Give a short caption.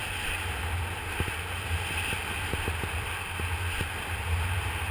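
Skis running fast over groomed corduroy snow.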